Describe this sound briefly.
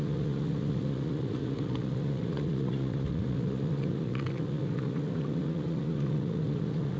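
A steady low mechanical hum, with a few faint sharp clicks and crunches from a husky chewing a raw whole chicken, bones included.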